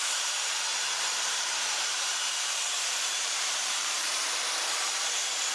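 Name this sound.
angle grinder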